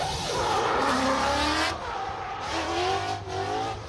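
Ford Mustang drift car sliding on tarmac, its engine revving up and down while the tyres screech, with the revs climbing again about three seconds in.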